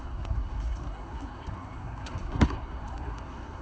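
Porsche 718 Cayman door being opened: a single latch clunk about two and a half seconds in, with a few faint clicks before it, over a steady low rumble.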